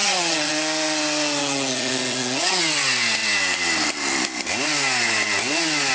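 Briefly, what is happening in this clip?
Husqvarna chainsaw running at full throttle, cutting repeatedly through a square wooden beam.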